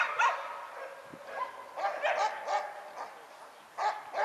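A dog barking in short runs: two barks at the start, about four in a row a couple of seconds in, and two more near the end.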